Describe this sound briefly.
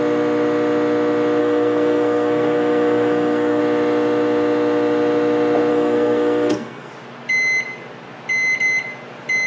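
Cetron HMC007BKW microwave oven: two keypad beeps, a third as it starts.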